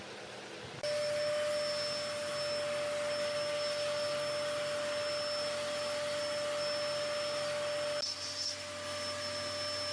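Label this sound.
electric motor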